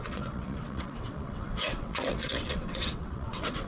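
Handling sounds from a boxed motorcycle battery being picked up and turned over: a few sharp knocks and rubbing about two seconds in, over a steady low rumble.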